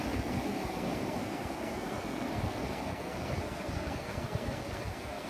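Wind rushing and buffeting on a phone microphone, over a steady wash of distant surf.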